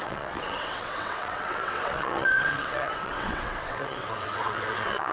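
Electric 1/12-scale GT12 RC cars running on a carpet track: a steady hiss of motors and tyres with brief high whines as cars pass. A sharp knock comes about two seconds in and again near the end.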